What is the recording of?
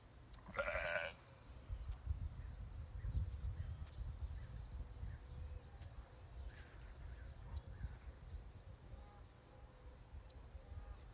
Soundscapes > Nature
Towee in the morning and sheep